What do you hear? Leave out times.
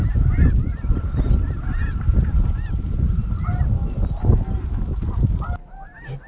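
Snow geese calling: a constant chorus of short, high honks.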